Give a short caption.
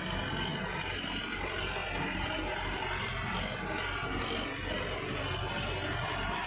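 Sonalika diesel tractor engine running steadily under load, driving a rotavator that churns through a flooded, muddy paddy field.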